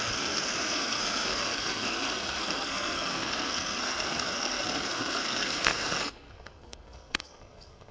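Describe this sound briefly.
Steady rush of running water from a stream.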